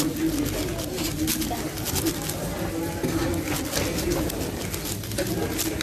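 A plastic 7x7 speedcube being turned quickly by hand gives an irregular run of light clicks and clacks. A low, wavering background sound runs underneath.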